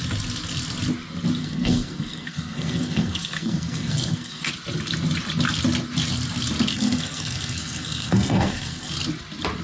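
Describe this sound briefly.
Tap water running into a stainless steel kitchen sink while dishes are washed by hand.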